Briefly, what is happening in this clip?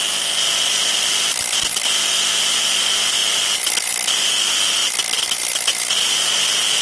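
DeWalt DCF922 cordless 1/2-inch impact wrench hammering continuously under full load, tightening against a hydraulic torque tester. It is a loud, steady rattle of rapid impacts with a high ringing note through it, dipping briefly a few times.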